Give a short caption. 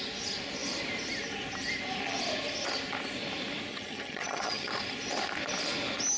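Small birds chirping and calling repeatedly, faint.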